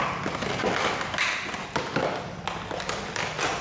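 Plastic blister packaging of a WWE action figure crinkling and clicking irregularly as it is handled and slid out of its cut-open cardboard box.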